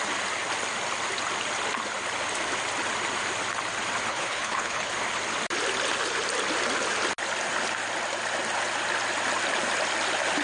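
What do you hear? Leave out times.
Shallow stream water flowing over stones, a steady rush and trickle.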